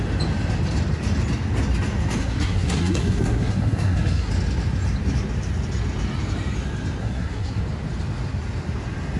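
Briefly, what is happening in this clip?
CSX freight train's autorack and double-stack container cars rolling past: a steady low rumble of steel wheels on rail.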